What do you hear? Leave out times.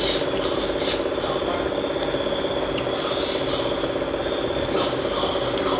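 Close-miked eating sounds: chewing and slurping noodle soup, with a spoon and chopsticks tapping and scraping a glass bowl in scattered small clicks. A steady hum runs underneath.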